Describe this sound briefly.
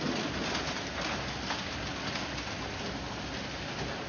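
Kobelco SK200 excavator's diesel engine running steadily while sand and gravel pour from its bucket onto a sloping metal sieve screen.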